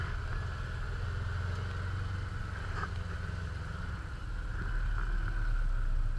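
Can-Am Commander 1000 side-by-side's V-twin engine running at low speed as a steady low rumble. It grows louder about four and a half seconds in and eases off near the end.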